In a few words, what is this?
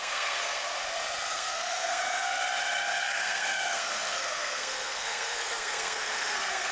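passing engine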